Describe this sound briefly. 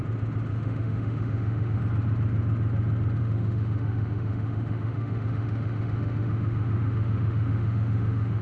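Hitachi diesel-electric locomotive engines idling with a steady low drone.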